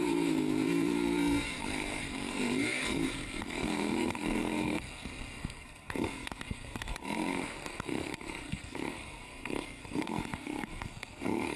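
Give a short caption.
Husaberg dirt bike engine revving up and easing off over and over as the throttle is worked on a rough trail, with knocks and rattles from the bike.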